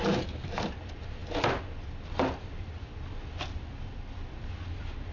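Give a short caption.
White PVC pipe fittings being handled and repositioned on a workbench.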